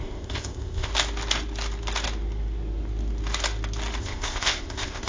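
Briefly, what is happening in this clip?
Rapid plastic clicking and clacking of a 3x3 speed cube being turned by hand, the layers snapping round in quick flurries over a steady low hum.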